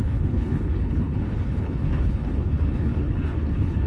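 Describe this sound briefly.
Steady cabin roar of an Airbus A320 in flight, heard from a window seat beside its wing-mounted CFM56 turbofan: engine and airflow noise, heaviest in the low end.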